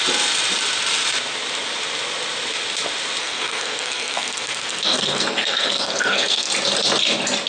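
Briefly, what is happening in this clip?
Rice-flour pancake batter sizzling in hot oil in a stainless frying pan.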